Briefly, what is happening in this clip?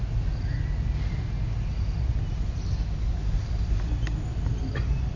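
Outdoor background of a wooded park.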